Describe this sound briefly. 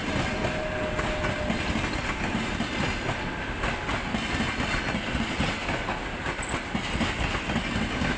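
Coaches of a locomotive-hauled long-distance passenger train rolling past close by, their wheels clattering on the rails in a steady, continuous rumble.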